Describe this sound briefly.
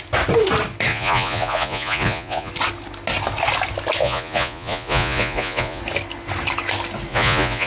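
Wooden spoon stirring and turning raw seasoned chicken pieces in a nonstick pot, with irregular scrapes and knocks against the pot and the wet squelch of the meat. A faint steady hum runs underneath.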